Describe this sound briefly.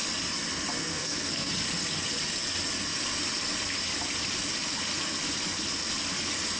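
Water running steadily from a faucet into a sink.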